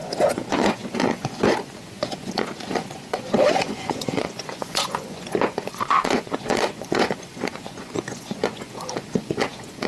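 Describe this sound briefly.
Close-miked eating of blue Uzbek edible clay: crisp, irregular bites and crunches in clusters.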